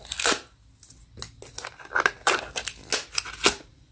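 Small paperboard blind box being torn open by hand, with short scattered tearing and rustling sounds of the flap being pulled up. The loudest comes about half a second in.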